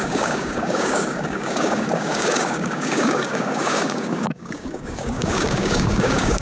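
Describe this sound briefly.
Wind rushing over the microphone and water noise on a small boat under way.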